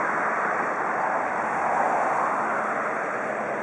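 Steady rushing hiss of steam locomotives blowing off steam, heard from a distance.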